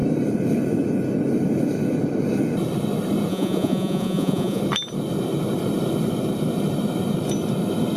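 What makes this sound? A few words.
furnace burner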